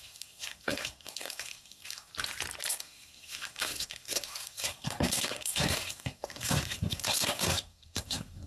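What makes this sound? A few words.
slime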